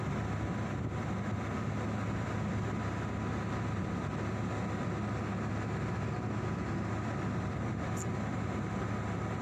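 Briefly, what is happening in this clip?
Ship's diesel engine running steadily: a constant low drone with a thin steady tone above it.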